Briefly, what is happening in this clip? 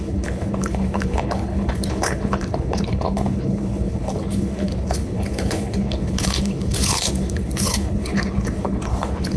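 A puppy biting and chewing raw red bell pepper: irregular crisp crunches throughout.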